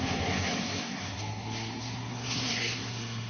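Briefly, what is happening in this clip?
Two petrol brush cutters running at the same time, their small engines revving up and down as the cutting heads swing through grass and brush.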